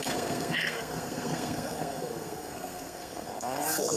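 Motorcycle engine running at low road speed, its pitch sagging and rising with the throttle and climbing steeply near the end as it revs up. A couple of short clicks come in the first second.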